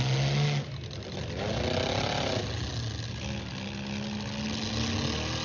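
Engines of several small demolition-derby cars running and revving, their pitch rising and falling.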